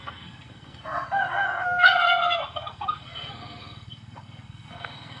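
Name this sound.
rooster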